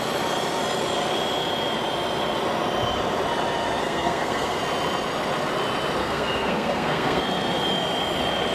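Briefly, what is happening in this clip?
1/14-scale radio-controlled model trucks and construction machines running: a steady mechanical noise with thin whining tones that shift in pitch.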